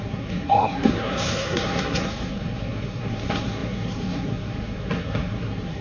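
Treat & Train remote food dispenser giving a single short beep about half a second in, then whirring and rattling for about a second as it releases food.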